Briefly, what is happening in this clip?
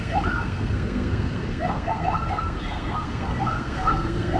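Steady city street traffic noise from passing vehicles, including a jeepney.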